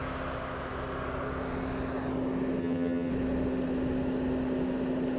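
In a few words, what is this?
engine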